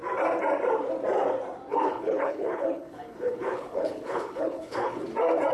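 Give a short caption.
Many dogs barking continuously in a shelter kennel block, the barks overlapping in a steady, choppy din with short sharp yaps throughout.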